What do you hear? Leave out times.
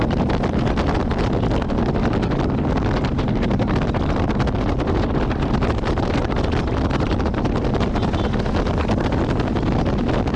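Motorcycle running steadily at cruising speed under heavy wind noise on the microphone.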